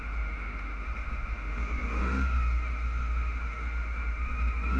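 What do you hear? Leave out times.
Dirt bike engine revving up and down again and again while riding, heard through a helmet-mounted camera with heavy low wind rumble.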